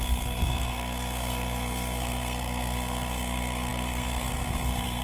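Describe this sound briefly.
Pressure washer running with a steady motor hum while its wand sprays a granite headstone.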